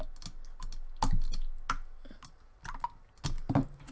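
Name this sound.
slime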